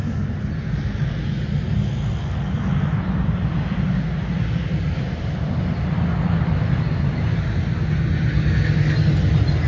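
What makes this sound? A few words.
traffic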